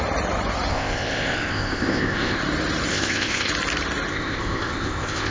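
Heavy diesel truck engine running steadily under load as one truck tows another through deep snow on a tow line. Its engine note grows clearer and steadier about one and a half seconds in.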